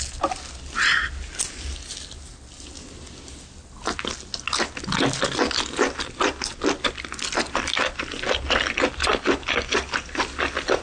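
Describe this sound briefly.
Close-miked chewing of a mouthful of raw beef skirt.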